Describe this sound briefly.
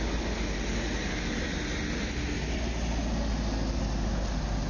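Heavy diesel trucks working up a climb, a steady low engine rumble as one passes close by.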